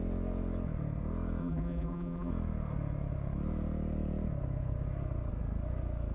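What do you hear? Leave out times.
A 250cc single-cylinder dual-sport motorcycle engine being ridden through soft sand.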